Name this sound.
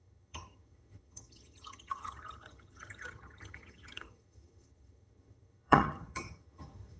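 spoon and glass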